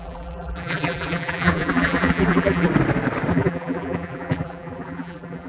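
A roll of thunder over rain, swelling about half a second in and then fading away over the next few seconds.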